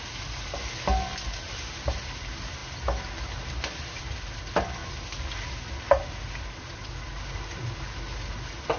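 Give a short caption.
Diced red onions sizzling as they fry in red palm oil, stirred with a wooden spoon that knocks against the pan several times.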